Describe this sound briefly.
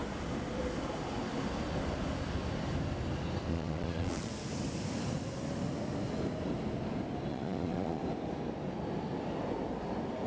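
Older Brussels metro train pulling out of the station: a steady running noise of wheels on track, with a motor whine that rises in pitch as the train gathers speed.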